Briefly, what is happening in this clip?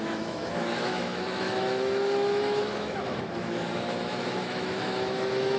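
Nissan RB26 straight-six with a single T04Z turbo, swapped into a Toyota Altezza, heard from inside the cabin pulling at full throttle.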